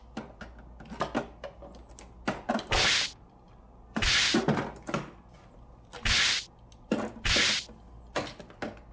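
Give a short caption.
Plastic toys handled with light clicking and tapping.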